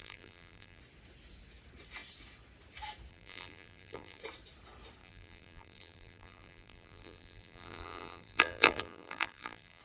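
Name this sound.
pliers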